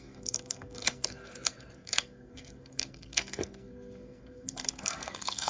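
Foil wrapper of a Pokémon booster pack being torn open by hand, a run of small crackles and clicks with a louder crinkling rip near the end. A faint steady hum lies underneath.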